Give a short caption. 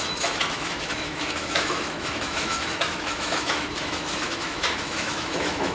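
Irregular mechanical clicking and knocking, like a working mechanism or tools being handled, over a steady background hum.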